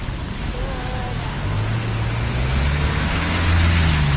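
A motor vehicle's engine passing close by, its low hum coming in about halfway through and loudest near the end, over a steady hiss of rain and wet street noise.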